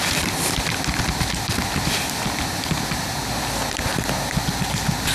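Computer keyboard keys tapped in a quick, irregular run of light clicks as a password is typed.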